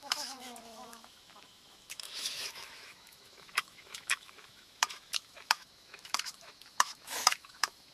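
A metal spoon clinking and scraping against a steel plate while scooping rice and vegetables, in sharp irregular clicks, some close together.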